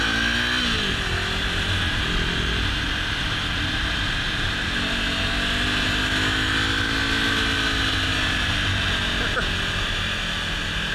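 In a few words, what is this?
motorcycle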